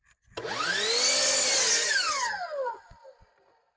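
Hitachi compound miter saw motor whining up to speed and the blade cutting through a wooden board at a 45-degree angle, then a falling whine as the motor winds down about three seconds in.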